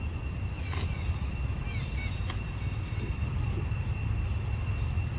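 Outdoor ambience: a steady low rumble under a thin, constant high-pitched tone. A couple of sharp clicks, about half a second in and near the middle, and a few brief soft chirps stand out.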